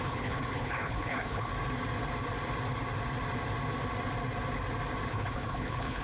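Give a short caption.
Steady rushing airflow noise inside the cockpit of a Duo Discus two-seat glider flying fast, with no engine running.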